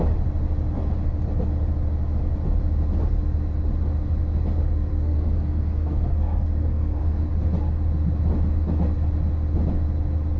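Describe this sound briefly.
KiHa 48 500-series diesel railcar heard from on board: a steady low drone from its diesel engine and running gear.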